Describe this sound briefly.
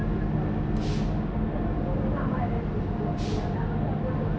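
Steady low hum of trains standing at a railway platform.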